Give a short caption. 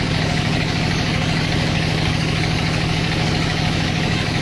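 HAITA vertical band sawmill running steadily as its blade cuts lengthwise through a log: a constant machine drone under the hiss of the saw in the wood.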